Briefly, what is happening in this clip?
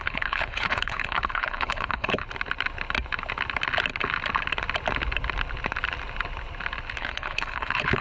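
Raindrops striking the camera housing in many irregular sharp ticks over a steady hiss of heavy rain and wet road.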